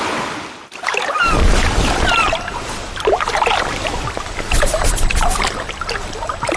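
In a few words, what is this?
water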